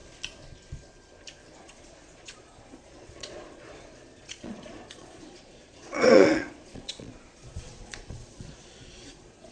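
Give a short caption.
Close-up eating sounds: chewing, lip smacks and fingers working rice, fried egg and dal, with many small wet clicks.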